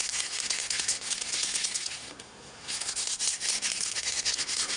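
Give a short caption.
Hand-drill friction fire.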